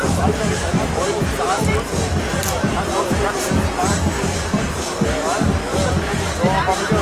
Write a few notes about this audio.
1st may soundwalk with udo noll, the city, the country & me: may 1, 2011